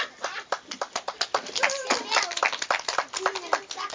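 A small audience clapping, irregular hand claps with voices talking over them.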